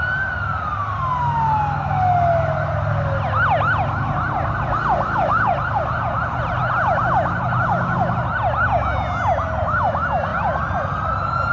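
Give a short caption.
Several escort sirens of a passing motorcade wailing, their slow rising and falling cycles overlapping.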